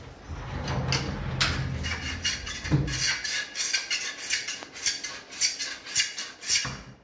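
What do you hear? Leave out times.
Sliding loft cabinet doors rolling along their metal overhead track as they are pushed with a wooden stick.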